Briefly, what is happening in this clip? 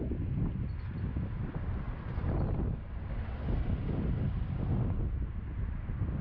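Wind buffeting the microphone of a moving camera, over the steady noise of city street traffic with cars and buses passing.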